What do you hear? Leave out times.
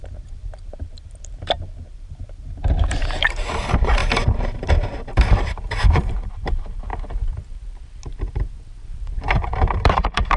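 Underwater action camera lifted out of the river.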